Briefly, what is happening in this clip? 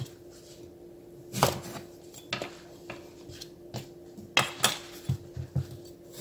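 Large kitchen knife cutting raw breadfruit on a wooden cutting board: irregular knocks and scrapes of the blade through the fruit and against the board. A faint steady hum runs underneath.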